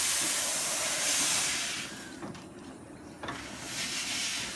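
Steam hissing loudly from the 15-inch-gauge locomotive Northern Rock. It cuts off about two seconds in and comes back fainter a second and a half later, with two short clicks in the gap.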